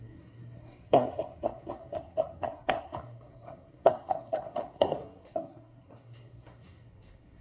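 Stainless steel mixing bowl knocking against the tabletop in quick, ringing strikes as it is shaken to toss raw potato sticks in cornstarch. Two runs of about four knocks a second, the first starting about half a second in, with a short break between them.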